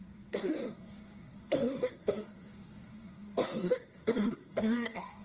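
A child coughing hard: several loud coughs in three or four bunches, over a steady low hum.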